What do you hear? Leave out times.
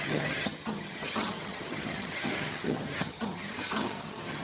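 PM 190H2L vertical honey sachet packing machine running, with sharp clacks and short air hisses from its pneumatic piston filler and sealing jaws repeating in a steady cycle of about 46 bags a minute.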